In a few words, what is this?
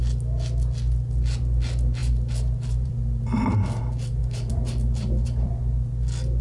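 safety razor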